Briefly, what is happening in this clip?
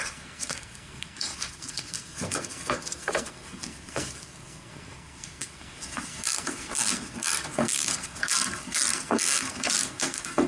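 Socket ratchet wrench clicking in quick runs as nuts are run down on the air-filter base plate over the carburettor, with scattered knocks and clinks of tools and metal parts in between.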